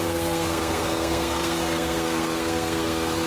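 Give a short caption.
A greenhouse plant-handling machine in a polycarbonate enclosure running steadily: an even motor hum with a hiss over it.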